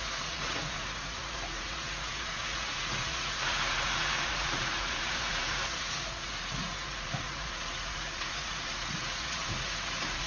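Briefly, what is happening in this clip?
Vegetables stir-frying in a wok over a high gas flame: a steady sizzle, with a few short knocks as they are stirred and tossed with a wooden spatula.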